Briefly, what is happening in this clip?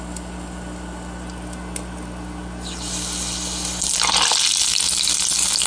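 Battered shrimp deep-frying in a miniature clay pot of hot oil.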